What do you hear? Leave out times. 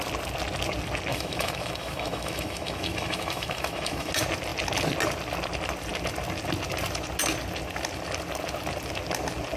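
Pot of red bean and fried tilapia broth simmering, a steady bubbling hiss.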